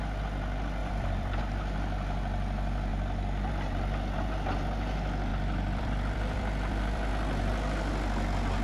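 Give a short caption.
Heavy diesel engine of an old tracked excavator running steadily close by, with a bulldozer's engine working on the slope behind.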